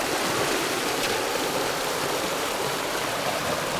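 Fast river current rushing and breaking over shoreline rocks: a steady, even rushing noise.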